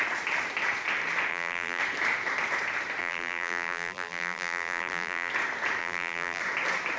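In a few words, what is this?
applause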